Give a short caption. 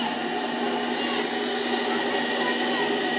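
Electric mixer grinder's motor running steadily at speed, a loud even whir with a constant low hum.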